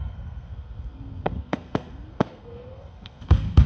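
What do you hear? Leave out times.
Fireworks display: aerial shells bursting in an irregular series of sharp bangs, over a dozen in all, some in quick clusters, with a low rumble continuing between them.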